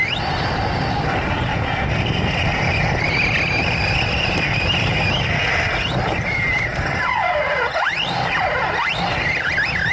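Large-scale electric RC trophy truck driving on dirt, recorded from on board. Its motor whines, holding a high pitch, dropping sharply about two thirds of the way through, then rising and falling several times with the throttle. Under it runs a steady rumble and rattle of tyres and chassis on the dirt.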